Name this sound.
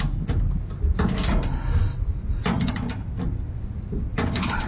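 ratchet wrench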